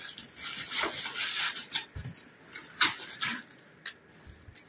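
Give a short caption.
Plastic wrapping being pulled and torn off a speaker, crinkling and rustling in irregular bursts with short pauses between them.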